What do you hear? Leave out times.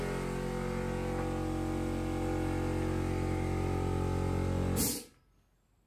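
A motor running steadily with a droning hum.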